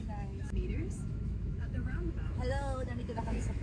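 Steady low rumble of car cabin road and engine noise, heard from inside a moving car, with a woman's voice talking over it in short stretches.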